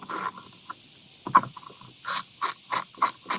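A 7/16 ratcheting wrench clicking as it loosens the bolt holding a kayak's steering handle. There are a couple of ratchet strokes at first, a sharp click about one and a half seconds in, then a quick run of about six strokes near the end.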